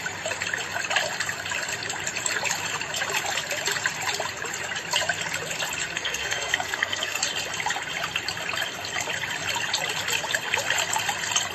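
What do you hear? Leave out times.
Water trickling and splashing steadily into a planted aquarium: a constant patter of many small splashes at the surface.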